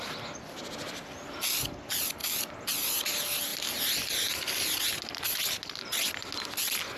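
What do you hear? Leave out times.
Aerosol spray paint can fitted with a wide Big Shotty Ultra cap, hissing in repeated strokes of varying length with short breaks between them.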